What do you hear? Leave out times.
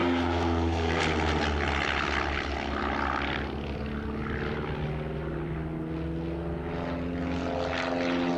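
Van's RV homebuilt aircraft flying aerobatics. The piston engine and propeller drone sounds steadily, its pitch rising and falling several times as the planes pass and manoeuvre.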